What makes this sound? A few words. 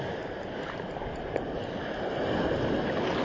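sea water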